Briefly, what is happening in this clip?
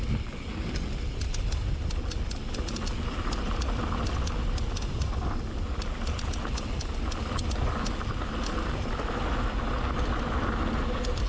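Wind rumbling on the microphone of a helmet or chest camera while an electric mountain bike rides a rough trail, with many sharp ticks and rattles of tyres and bike over stones.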